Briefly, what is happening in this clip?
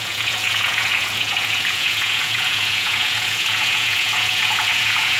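Slices of salt-and-lemongrass-marinated meat frying in hot oil in a wok: a steady, even sizzle.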